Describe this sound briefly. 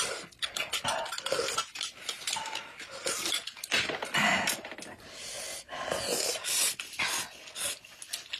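Small metal spoons stirring and clinking against glass mugs of corn soup.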